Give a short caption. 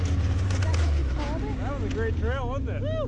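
Snowmobile engine running on a trail, its pitch rising and falling with the throttle.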